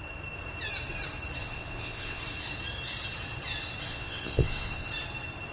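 Outdoor ambience with a steady, high-pitched insect drone. Short chirping calls come from about a half to two seconds in, and a single dull thump sounds near four and a half seconds in.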